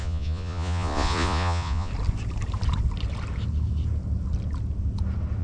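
Shallow water sloshing and splashing, with one brief, stronger splash about a second in, over a steady low rumble.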